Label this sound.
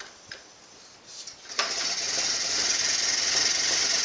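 car engine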